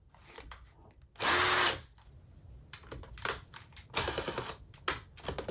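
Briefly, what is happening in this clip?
Ridgid 18V cordless drill, over-volted on a Ryobi 24V battery, spun up in several short trigger bursts with clicks between.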